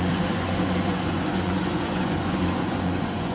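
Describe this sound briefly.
Kubota DC105X combine harvester's diesel engine running steadily as the machine cuts and threshes rice.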